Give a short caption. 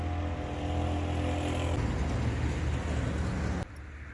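Bicycle towing a homemade camper trailer, pushed over rough dirt ground, the trailer and bike rattling with scattered sharp knocks and clicks.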